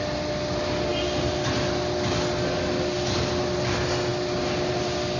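Hydraulic power unit of a Cincinnati 230-ton CNC press brake running steadily: a constant hum with a faint steady whine over it, and a few light clicks.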